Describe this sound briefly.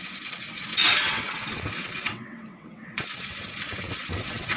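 Electric arc welding on a steel stair frame.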